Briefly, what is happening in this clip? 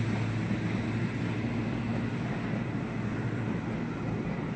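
A diesel locomotive hauling a passenger train runs past.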